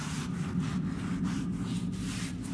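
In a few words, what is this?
scraping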